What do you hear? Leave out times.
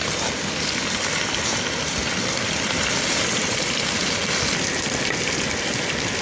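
Wooden spoon stirring and turning chicken feet and cabbage in an aluminium pot: wet scraping and mixing over a steady hiss, with a few sharp knocks of the spoon against the pot.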